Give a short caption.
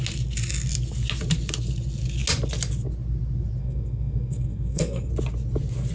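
Planner stickers being peeled and pressed onto paper planner pages: rustling paper with a few sharp ticks.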